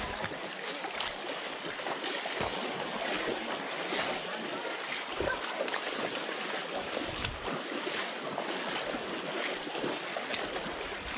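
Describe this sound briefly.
Shallow river water rushing and splashing close by, with irregular splashes throughout and low gusts of wind buffeting the microphone.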